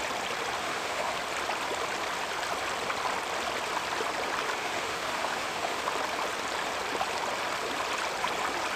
Berkeley - Wild Cat creek 3. - lake Anza
creek running gently alongside some cave like formations